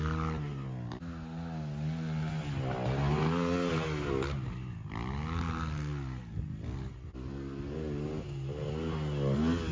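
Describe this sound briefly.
Honda XR100 pit bike's single-cylinder four-stroke engine revving up and falling back again and again as it is ridden hard, pitch climbing with each burst of throttle.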